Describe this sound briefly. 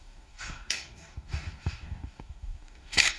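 Footsteps and the rustle and knock of a player's gear, heard close up from a head-mounted camera.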